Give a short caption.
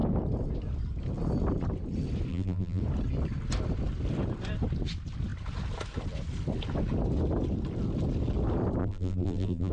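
Steady, loud wind rumble on the microphone, with a few short sharp clicks scattered through it.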